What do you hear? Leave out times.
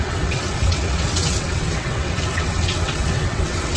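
Water running steadily from a bathroom sink tap.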